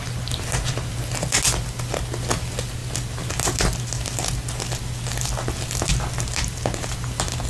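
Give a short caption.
Scattered small clicks and crinkles as kittens move about on blankets and toys.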